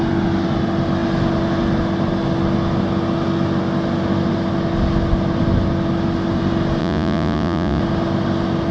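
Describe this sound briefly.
Kubota DR6130SX combine harvester's diesel engine and machinery running steadily while the combine stands still, with a constant hum-like tone over a low rumble.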